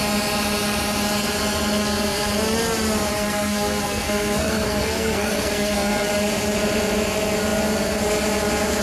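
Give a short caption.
DJI Phantom 2 quadcopter hovering, its four motors and propellers making a steady multi-tone whine.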